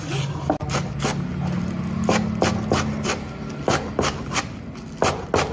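Kitchen knife chopping green onion leaves into small rings on a plastic cutting board: about a dozen crisp, unevenly spaced knocks of the blade on the board, the loudest near the end.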